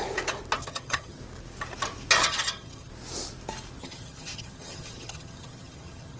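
Perforated sheet-metal grate clanking and clicking as it is handled on the ground, a quick run of metallic knocks and scrapes loudest about two seconds in, then quiet.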